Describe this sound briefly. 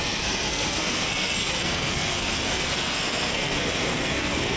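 Road traffic on a multi-lane road: a steady wash of tyre and engine noise.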